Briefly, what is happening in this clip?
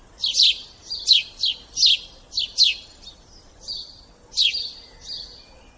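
A small bird chirping: quick runs of short, high chirps, repeated over and over with brief pauses between runs.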